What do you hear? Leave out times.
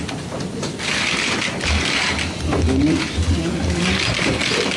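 Many press photographers' camera shutters clicking rapidly together in several bursts of rattling clicks.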